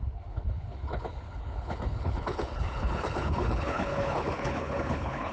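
Electric commuter train on the JR Iida Line passing over a level crossing. Its rumble builds from about half a second in, and from about halfway its wheels clack rapidly over the rail joints.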